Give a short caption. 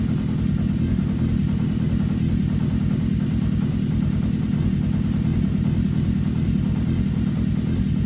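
A steady, unchanging low rumble.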